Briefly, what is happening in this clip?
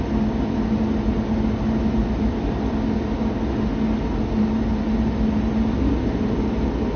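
Inside a coach bus cruising at highway speed: a steady engine and drivetrain drone with several held tones over a low road rumble.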